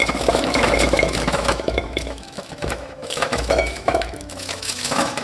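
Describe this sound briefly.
Roasted chestnuts tumbling out of a dish into a ceramic bowl, a dense clatter of hard shells knocking against the bowl and each other. It comes in two pours.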